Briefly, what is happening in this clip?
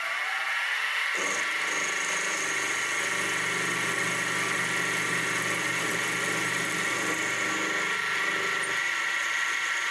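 A few light clicks.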